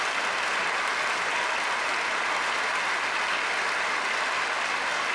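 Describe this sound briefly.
Audience applauding loudly and steadily for a long stretch, with a few voices calling out over the clapping.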